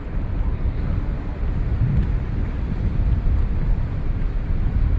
Jinzhou St., Taipei City - walking in the Street
walking in the Street, Various shops voices, Traffic Sound
Please turn up the volume a little. Binaural recordings, Sony PCM D100+ Soundman OKM II